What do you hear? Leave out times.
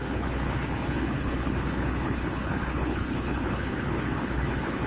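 Farm tractor's diesel engine running steadily, heard loud from the driver's seat.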